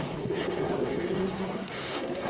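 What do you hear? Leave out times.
Indistinct chatter of several people talking in the background, with a few short sharp clicks.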